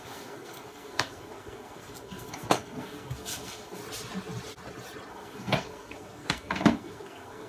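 Steady running-water noise from a reef aquarium's circulation, with several sharp knocks and clicks scattered through it as pipe and the wooden stand are handled.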